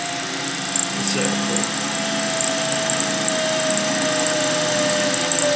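Bridgeport BRJ milling machine, converted to stepper-motor CNC, cutting a circle in a metal plate: the spindle runs and the end mill cuts steadily, with a thin whine that slowly drops in pitch.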